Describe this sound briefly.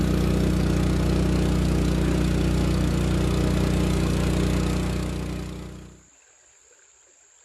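Motorboat engine running loud and steady.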